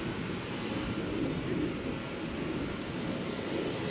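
Steady outdoor background noise, an even rumble and hiss with no distinct events.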